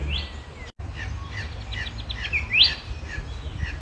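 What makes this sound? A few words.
birds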